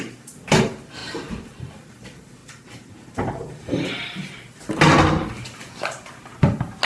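Bathroom cabinet doors and drawers being opened and shut, with a run of knocks and clunks, the loudest a little past the middle. A plastic bottle is handled, with a brief rustling hiss near the end.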